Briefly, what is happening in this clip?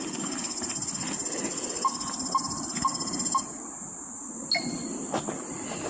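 Steady high-pitched chorus of insects in summer woodland, with footsteps and the measuring pole being set down in leaf litter.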